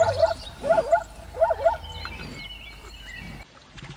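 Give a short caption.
Zebra giving its barking call: about six yelping double barks in a row, each a sharp rise and fall in pitch.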